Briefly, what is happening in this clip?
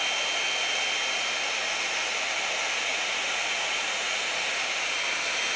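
Hot-air brush hair dryer running on its high setting.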